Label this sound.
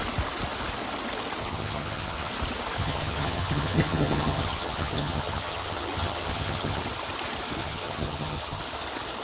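waterfall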